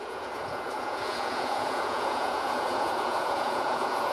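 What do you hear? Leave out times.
PKP EN57 electric multiple unit passing on the line.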